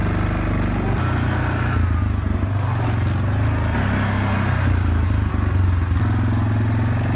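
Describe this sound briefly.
Small off-road vehicle engine running as it is ridden, its pitch rising and falling with the throttle.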